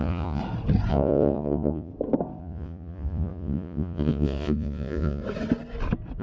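Loading a towed howitzer's breech: a run of metal clanks, knocks and scraping as the brass cartridge case is pushed in and the breech mechanism works.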